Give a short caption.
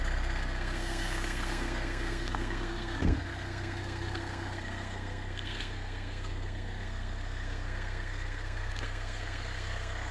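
Toyota RAV4's 2.2 D4D four-cylinder turbodiesel idling steadily at −8 °C shortly after a cold start.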